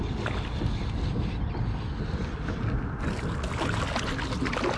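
Steady wind rumble on the microphone over open water around a kayak. From about three seconds in comes a flurry of sharp splashes and clicks as a small hooked speckled trout is brought to the kayak.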